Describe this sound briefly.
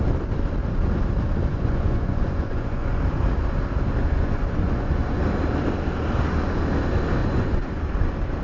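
Motorcycle riding at road speed: steady wind rumble on the microphone over the engine and road noise.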